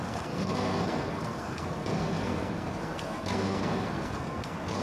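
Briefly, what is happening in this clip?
Fish cake production line machinery running.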